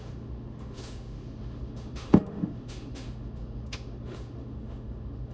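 A metal fork and a glass jar of pickled banana peppers being handled: one sharp knock about two seconds in, then a few lighter clicks, over a low steady hum.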